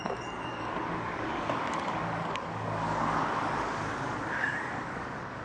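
Street traffic noise: a motor vehicle's engine hum and tyre noise swell about midway and then ease off.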